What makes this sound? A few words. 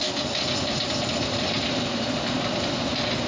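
backhoe loader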